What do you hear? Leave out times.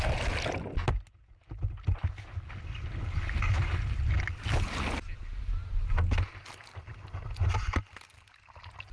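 Skimboard sliding through shallow beach wash, heard from a camera mounted on the board: water splashing and rushing over the deck with a deep rumble on the housing, and sharp knocks as the rider's feet and hands hit the board. It comes in several surges with short quieter gaps between.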